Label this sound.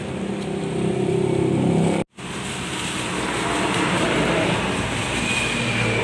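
engine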